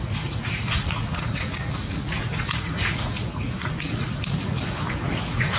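Scattered soft clicks and ticks, several a second and unevenly spaced, over a steady, finely pulsing high insect trill.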